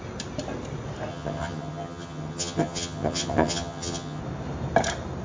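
A spatula scraping and knocking against a saucepan as thick chocolate sauce is poured out of it, a few light clicks at first, then a quick run of clicks and scrapes in the middle and one more knock near the end.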